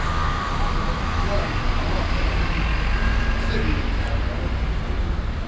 Dihua Park, Datong Dist., Taipei City - in the Park
in the Park, Traffic sound, sound of birds
10 April 2017, ~16:00